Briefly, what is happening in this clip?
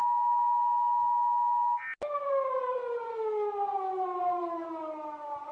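Chilean earthquake emergency alert tones.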